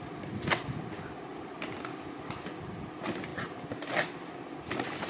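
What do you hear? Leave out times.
Clothes and plastic shopping bags rustling in short bursts as garments are handled and stacked, over a steady background hum.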